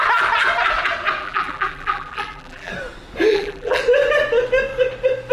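Men laughing hard: a loud fit of rapid ha-ha laughter that eases off about two and a half seconds in and breaks out again about a second later.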